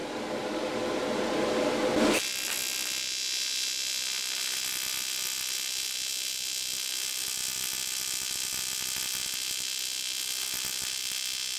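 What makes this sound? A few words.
TIG welding arc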